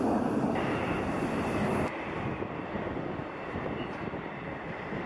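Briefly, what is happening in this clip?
Jet engines of a Boeing 737 at takeoff power during the takeoff roll and climb-out, a loud steady rushing noise. It drops or jumps in level suddenly several times where takes are cut together.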